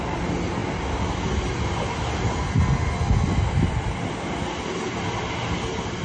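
Elizabeth line Class 345 electric train moving slowly alongside the platform, a steady low rumble of the train. A few louder low thumps come about two and a half to three and a half seconds in.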